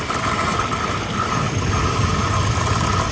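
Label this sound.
fishing reel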